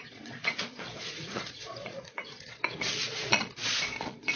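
Starter motor parts clinking and knocking, metal on metal, as the armature shaft and drive pinion are worked into the aluminium drive-end housing: a string of irregular small clicks, with a sharper knock near the end.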